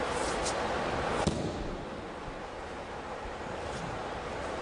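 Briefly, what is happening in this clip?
Bodies hitting a wrestling mat in breakfalls as a partner is thrown again and again: several sharp slaps and thuds spread through, over steady room noise and low voices.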